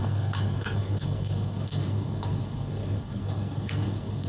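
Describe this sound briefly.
Several sharp clicks and light taps.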